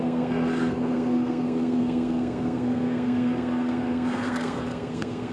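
A steady low motor hum at one pitch, with faint brief scratchy noises about half a second in and again near the end.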